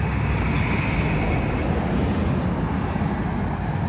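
Road traffic: cars driving through an intersection, a steady wash of engine and tyre noise with a low rumble.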